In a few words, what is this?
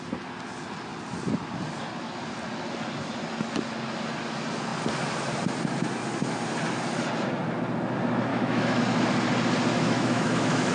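machine drone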